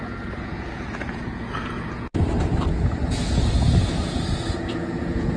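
A heavy vehicle engine runs steadily while a winch drags a seized tank up a low-loader ramp. After a cut about two seconds in it is louder, with more rumble and a hiss lasting a second or so past the midpoint.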